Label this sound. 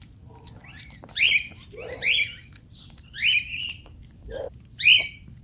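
animal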